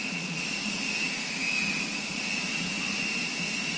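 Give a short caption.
A steady high-pitched whine that wavers slightly in pitch, over a low hum.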